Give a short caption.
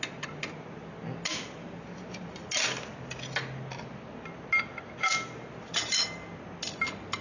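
Steel and brass clutch plates of a Twin Disc MG509 marine gear clinking as they are slid one by one onto the splined hub of the forward clutch pack: a string of irregular metallic clinks over a faint steady low hum.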